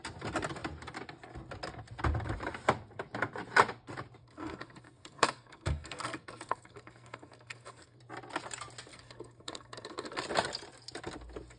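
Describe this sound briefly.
Irregular plastic clicks, knocks and rattles from an Epson L3150 ink-tank printer's casing being handled, tilted and taken apart by hand.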